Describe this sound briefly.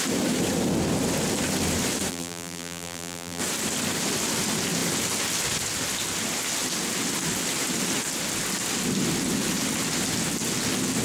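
Heavy rain pouring steadily in a monsoon thunderstorm, with rolls of thunder rumbling through it.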